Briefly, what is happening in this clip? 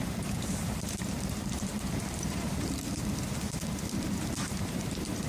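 Wood campfire crackling, with irregular sharp pops and snaps over a low steady hiss of the burning embers.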